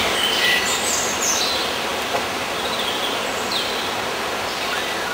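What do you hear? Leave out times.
Outdoor background ambience.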